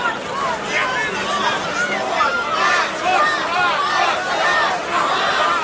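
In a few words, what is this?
crowd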